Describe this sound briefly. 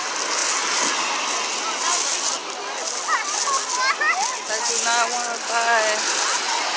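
Busy beach ambience.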